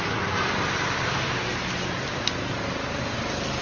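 Steady road traffic noise with a low engine hum, and a single light click about two and a half seconds in.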